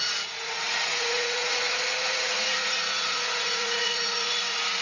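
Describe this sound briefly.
Circular saw spinning up quickly to speed and running with a steady high whine.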